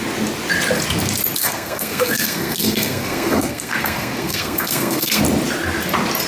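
Jets of milk squirting into a container as a cow is milked by hand: short hissing squirts, about two a second.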